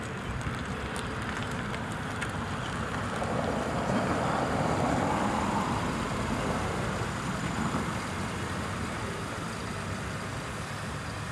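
Mercedes-Benz E-Class sedan rolling slowly up over rough asphalt: a steady rushing of tyres and engine that swells from about four seconds in as the car draws near, with wind on the microphone.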